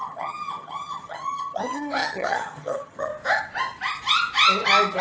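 Young puppies, about four to five weeks old, whining and yelping in a rapid string of short high cries that rise and fall in pitch; from about halfway several voices overlap at different pitches.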